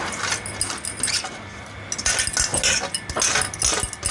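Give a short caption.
Steel utensils clinking and knocking against a pressure cooker as chopped greens are tipped in from a perforated steel plate.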